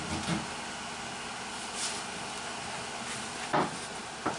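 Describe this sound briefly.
Hollow plastic rocker gaming chair bumped and rocked by a puppy.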